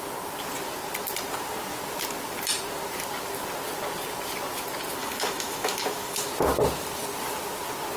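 Scattered small metallic clicks and taps of parts being fitted by hand into the front housing of a Biax electric scraper during reassembly, with two louder knocks in quick succession about two-thirds of the way through.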